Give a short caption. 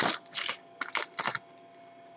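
Foil trading-card pack wrapper being torn open and crinkled by hand.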